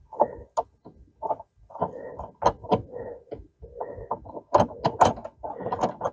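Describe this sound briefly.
Combination wrench working a bolt and nut on a plastic A-arm guard, making irregular metallic clicking and rattling.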